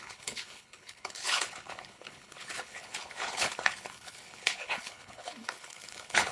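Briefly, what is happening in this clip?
Nylon pouch and plastic-packed Blizzard survival bag being folded and worked by hand.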